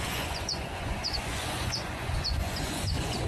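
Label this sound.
bird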